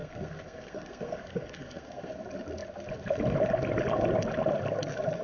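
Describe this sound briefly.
Underwater.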